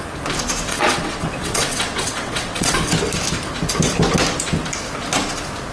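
Cables being handled and tucked into place inside a metal PC case: irregular light clicks, taps and short rustles as the plastic-sheathed leads and connectors knock against the case and drive cage. Louder knocks come about half a second in and again near the end.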